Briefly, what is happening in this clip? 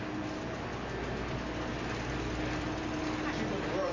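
A steady mechanical whir with a faint hum, growing gradually louder.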